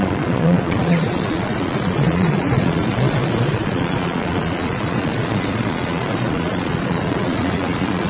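Aerosol can of 3M Paint Defender spray-on film hissing in one long continuous spray, starting abruptly about half a second in.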